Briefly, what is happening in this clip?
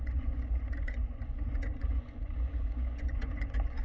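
Wind buffeting an action camera's microphone at speed over the rumble of mountain bike tyres rolling on a gravel road. Scattered clicks and rattles run through it.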